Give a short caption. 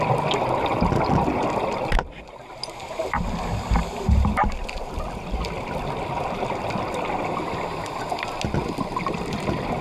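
Underwater sound through a camera housing: scuba breathing, with gurgling exhaled bubbles that swell and ebb, and a few sharp clicks.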